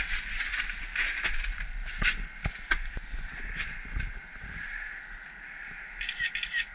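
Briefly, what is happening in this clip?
Handling noise in an ice-fishing shelter.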